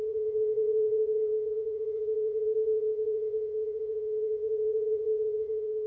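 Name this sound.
singing bowl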